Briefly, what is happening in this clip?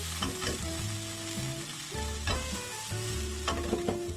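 Flour-dusted oysters sizzling in a nonstick frying pan.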